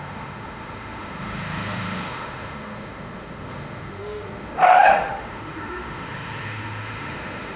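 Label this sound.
dog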